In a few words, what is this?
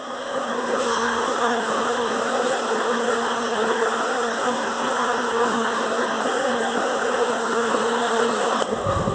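honey bees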